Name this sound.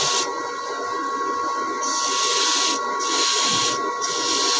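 spray can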